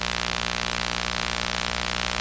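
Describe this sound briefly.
Steady hiss with a constant electrical hum made of many fixed tones, unchanging; no voice is heard.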